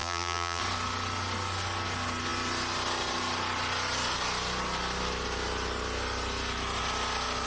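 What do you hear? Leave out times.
Diesel twin-cylinder engine of a high-pressure sewer jetter running steadily after an electric start.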